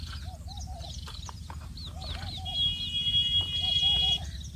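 Birds calling over and over, short rising-and-falling notes in quick runs of three or four, over a steady low rumble. A steady high whistle holds for under two seconds midway.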